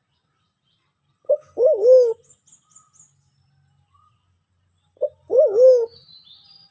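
White-faced cuckoo-dove (Turacoena manadensis) calling twice, about four seconds apart. Each call is a short note followed by a longer wavering coo. Faint high chirps of small birds come after each call.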